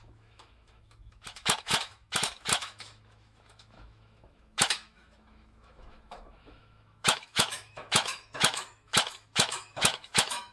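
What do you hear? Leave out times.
ICS M.A.R.S. airsoft electric rifle firing: single sharp shots and quick strings of shots.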